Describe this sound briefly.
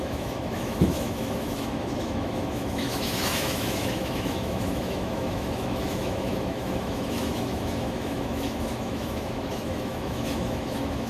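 A steady low hum runs throughout.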